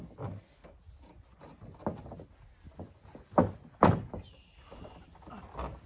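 Scattered thuds and knocks from wrestlers moving on a backyard wrestling ring's mat, with two sharper knocks close together about two-thirds of the way through.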